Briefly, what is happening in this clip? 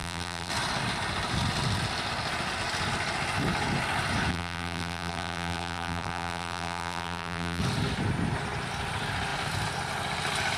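Two-wheel power tiller's single-cylinder diesel engine running steadily under load as its cage wheels churn through deep mud.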